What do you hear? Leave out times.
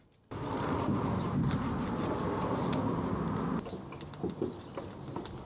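Cordless drill-driver running in several separate bursts.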